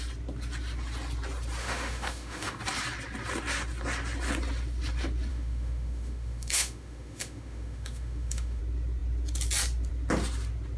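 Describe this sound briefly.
Rustling and crinkling of a blue surgical gown being folded and pressed flat on a stainless steel table.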